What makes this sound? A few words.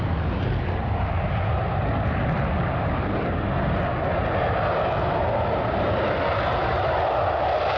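jet engine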